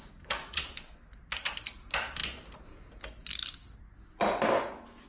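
Socket ratchet clicking in short, irregular bursts as the valve cover bolts on a small air-cooled diesel engine are loosened, with a louder metallic clatter about four and a half seconds in.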